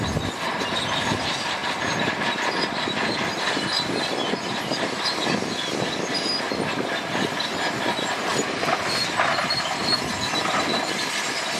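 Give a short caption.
Crawler dozer at work: a continuous metallic clatter with squeals, typical of steel tracks running over links and rollers. A low engine rumble swells and fades several times.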